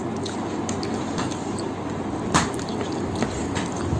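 Eating by hand: fingers squishing and mixing rice with chicken curry on a plate, with scattered small wet clicks, the sharpest about two and a half seconds in.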